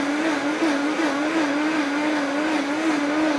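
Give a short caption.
Vitamix Ascent-series high-speed blender running at top speed, liquefying a whole-food green juice of celery, spinach, pineapple and ice. A steady motor whine whose pitch wavers slightly as the thick mixture churns.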